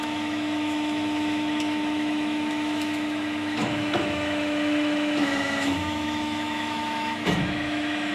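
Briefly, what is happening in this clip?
Plastic injection moulding machine humming steadily.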